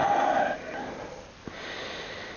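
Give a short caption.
A man breathing hard through the strain of holding a one-legged yoga balance pose.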